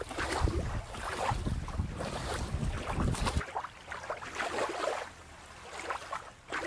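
Wind buffeting the microphone over shallow water lapping and splashing at the shore. About three and a half seconds in, it cuts abruptly to a quieter, thin background hiss.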